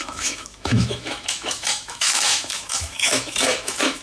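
A person eating rice and fish, mouth sounds close to the microphone: quick clicky chewing and lip smacks, with a short hum about a second in and a breathy hiss a little past the middle.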